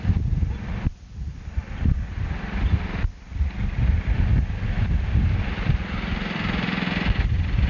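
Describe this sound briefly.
A distant engine running steadily, its hum swelling and fading in level, with rumble on the microphone.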